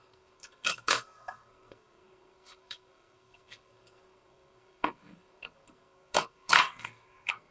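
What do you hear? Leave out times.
Scattered sharp clicks and taps at irregular intervals, several coming in quick pairs, over a faint steady hum.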